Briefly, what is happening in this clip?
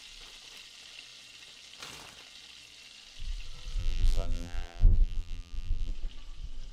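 Perch roe frying in butter in a pan, a steady sizzling hiss.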